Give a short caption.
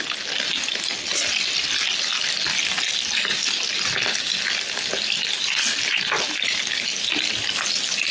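Seasoned kahawai pieces frying in hot oil in a Trangia frying pan, with a steady crackling sizzle and sharper louder pops here and there as pieces are added and moved.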